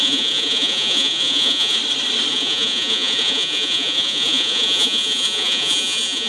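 Double-stack intermodal freight train rolling past: a steady rushing noise of steel wheels on the rails, with a high hiss over a lower rumble.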